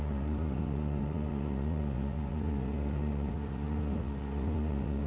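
Outboard motor of a small aluminium tinny running steadily under way: an even engine hum, with a hiss of wind and water over it.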